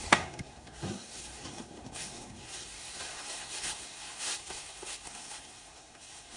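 Plastic bag crinkling and foam packaging rubbing as a packed 3D printer is lifted out of its box, with one sharp knock a little under half a second in.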